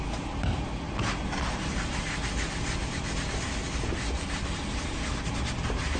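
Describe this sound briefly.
A small pad rubbing oil into the surface of a pull-up leather wallet by hand: a faint, steady rubbing and scuffing.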